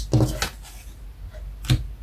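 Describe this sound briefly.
Tarot cards being shuffled by hand: scattered light clicks and taps of the cards.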